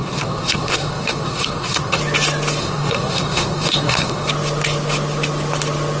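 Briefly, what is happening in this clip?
Fingertips pressing and poking damp sand in a small plastic tub.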